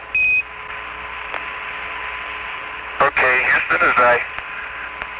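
Apollo air-to-ground radio link. Just after the start, Mission Control's transmission ends with a short, high, steady Quindar beep. Then comes the hiss of the radio channel with a faint steady hum, and a brief stretch of a voice over the radio a little past halfway.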